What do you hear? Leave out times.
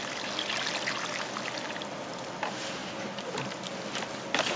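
Kitchen food-preparation sounds: a steady background hiss.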